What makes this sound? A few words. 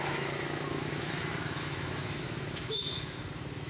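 vehicle engine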